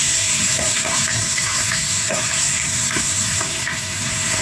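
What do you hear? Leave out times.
Sliced onion, ginger and garlic sizzling in oil in a pot, with a wooden spatula stirring and scraping, giving many light knocks against the pot.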